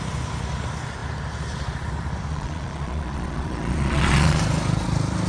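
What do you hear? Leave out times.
Motorbikes passing on a two-lane highway over a steady low rumble.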